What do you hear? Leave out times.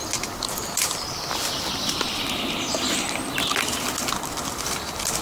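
Dry twigs snapped by hand and dropped into a small steel firebox stove.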